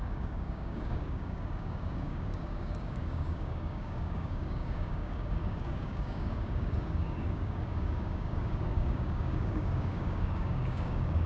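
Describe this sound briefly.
Street traffic.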